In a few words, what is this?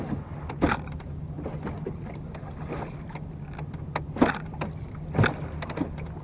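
rowing boat oars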